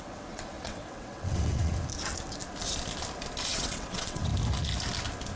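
Foil wrapper of a 2018 Topps Stadium Club baseball card pack being torn open and crinkled by hand, faint. A couple of light clicks from cards being handled come before the tearing.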